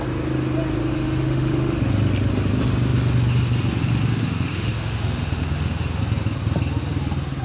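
A low, steady engine hum, growing a little louder and lower about one and a half seconds in, with faint clinks of a wooden spoon against a bowl.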